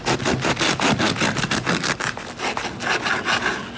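Bread knife sawing back and forth through the hard, flour-dusted crust of a spelt sourdough loaf: rapid scraping strokes, about six a second, growing softer after about two seconds.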